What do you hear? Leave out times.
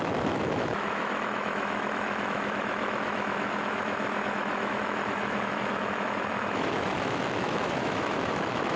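Helicopter engine and rotor noise heard from inside the cabin: a steady rushing drone with a faint high whine.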